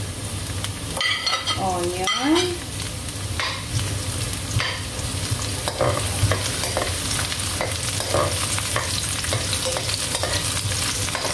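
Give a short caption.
Ginger strips and chopped garlic sizzling in hot oil in a wok, with a spatula stirring and scraping across the pan.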